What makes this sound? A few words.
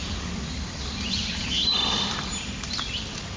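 wild turkey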